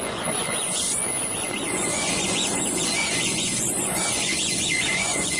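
Fiber laser cutting machine cutting sheet metal: a steady high hiss with a whine that rises and falls in pitch again and again as the cutting head traces curved shapes.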